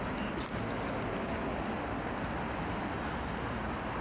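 Steady urban road traffic noise, with a single sharp click about half a second in.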